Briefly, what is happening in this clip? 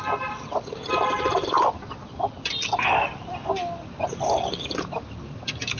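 Soup slurped from a spoon several times over, each slurp a short noisy burst. Chickens cluck in between.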